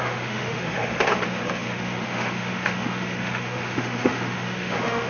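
Aquaphalt pre-mixed cold-patch asphalt being tipped out of a plastic bucket into a pothole, the loose stone mix sliding and clicking as it lands, over a steady low hum.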